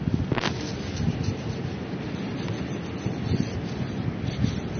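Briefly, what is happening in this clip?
Toothbrush bristles scrubbing a turtle's shell in quick rubbing strokes.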